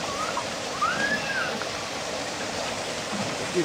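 Steady rush of water in a splash pool, with high children's voices calling over it.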